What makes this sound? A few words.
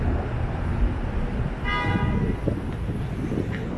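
car horn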